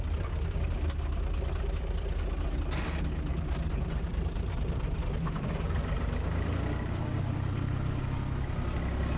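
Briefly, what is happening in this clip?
UTB 445 tractor's diesel engine running steadily, heard from inside the cab, its note shifting a few times.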